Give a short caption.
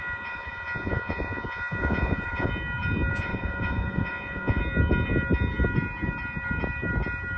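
Diesel locomotive air horn sounding a loud multi-note chord at a grade crossing.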